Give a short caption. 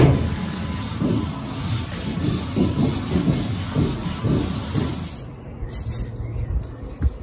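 A towel rubbing and wiping over a chainsaw guide bar's nose in irregular strokes.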